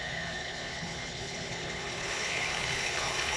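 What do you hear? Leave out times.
Sherline CNC mill's end mill cutting an aluminium plate at a slow feed: a steady cutting noise with a high whine, over the hum of the spindle and stepper motors.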